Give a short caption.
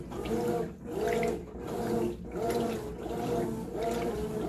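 Brastemp top-load washing machine agitating a full tub of water and clothes, the water sloshing and churning in rhythmic surges as the wash action swings back and forth.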